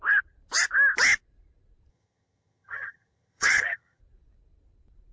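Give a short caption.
Black-crowned night heron giving short, harsh 'quok' calls, its flock-gathering call.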